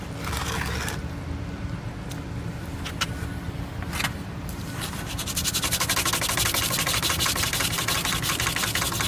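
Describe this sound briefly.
Chrome tubing of a kart stand being scrubbed by hand with a crumpled metallic scrubbing pad: a fast back-and-forth rasp of metal on metal, rubbing off rust spots.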